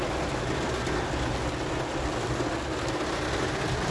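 Heavy rain falling on a car's roof and windshield, heard from inside the moving car, over a steady low rumble from the car.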